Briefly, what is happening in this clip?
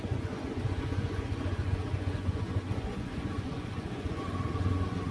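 Steady motorbike street traffic: engines running and passing, over a continuous low drone.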